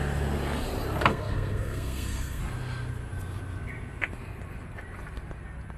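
Two sharp clicks from a Toyota Innova's tailgate latch and rear door being opened, one about half a second in and one about three and a half seconds in, over the low hum of the car's idling engine, which fades away.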